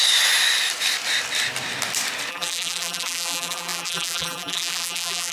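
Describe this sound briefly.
Small clear plastic zip bags crinkling and rustling as they are handled.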